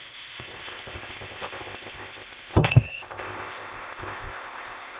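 Steady hiss of an old telephone line's carrier noise on a call recording. About three seconds in comes a loud click with a short high steady tone, then the hiss carries on.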